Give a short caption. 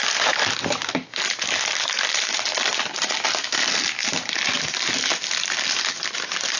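A Pop Mart blind box's sealed foil bag being torn open and crumpled in the hands: continuous crinkling and crackling.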